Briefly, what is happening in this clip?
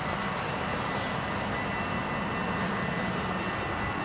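Level crossing warning bells ringing in a continuous steady tone, over the rumble of road traffic. The ringing marks the crossing's closing sequence before the barriers lower for an approaching tram.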